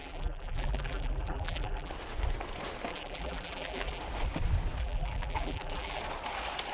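Steady hiss dotted with many small ticks and crackles, over low irregular rumbling on the microphone.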